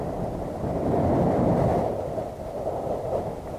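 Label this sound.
wind noise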